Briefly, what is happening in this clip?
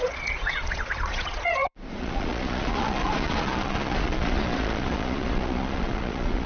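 A flock of domestic geese honking and cackling on water, many short calls overlapping.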